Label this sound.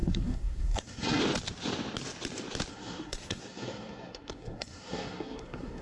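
shotgun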